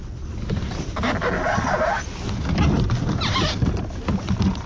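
Scraping and creaking of something being handled, in short rasping stretches about a second in and again just past the middle, with small knocks and clicks between.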